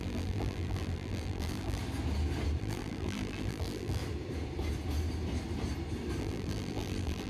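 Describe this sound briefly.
Freight train of container flatcars passing close by, its wheels clacking over the rail joints above a steady low rumble.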